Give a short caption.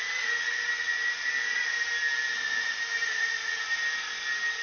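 Eachine E011 micro quadcopter's four 7 mm coreless motors whining at a high, steady pitch in flight, the pitch wavering with throttle.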